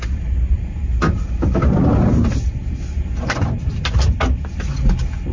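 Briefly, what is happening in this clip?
Scattered knocks, clicks and rustling as water bottles are rummaged for and taken out of a storage space in a truck cab, over a steady low engine rumble.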